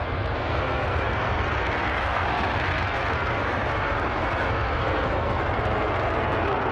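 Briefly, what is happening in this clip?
Eurofighter Typhoon's twin Eurojet EJ200 turbofans at takeoff power: a loud, steady jet roar as the fighter rolls down the runway and lifts off.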